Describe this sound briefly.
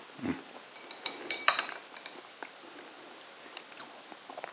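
Fork and knife clinking and scraping against a ceramic bowl while cutting through the salad.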